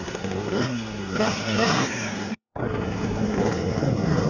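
Scooter engine revving hard while riding, its pitch rising and falling several times. It breaks off abruptly about halfway through, then runs on at a steadier high pitch.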